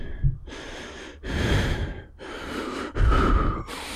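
A man breathing heavily in and out close to a microphone, about four long, deep breaths, the loudest a little after three seconds in, as he works himself up before shouting a line.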